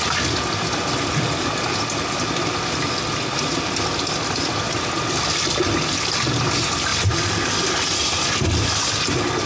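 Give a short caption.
Kitchen tap running steadily into the sink while potatoes are peeled by hand.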